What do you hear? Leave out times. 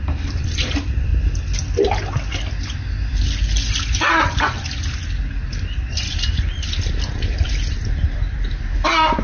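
Water poured from a plastic dipper splashing over gutted catfish and onto a wet tiled floor as hands rinse them.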